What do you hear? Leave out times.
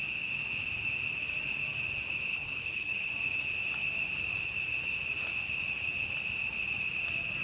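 Insects calling in a steady high-pitched drone that keeps on without a break.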